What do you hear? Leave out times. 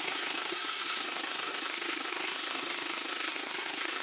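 Motorcycle engine of a motorcycle-and-sidecar tricycle running steadily under way on a dirt road, heard from on board.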